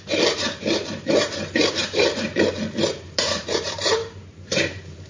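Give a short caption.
Metal spatula scraping and clanking against a metal wok while fried rice is stir-fried and tossed.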